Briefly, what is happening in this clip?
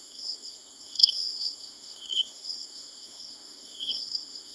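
Crickets and other night insects calling.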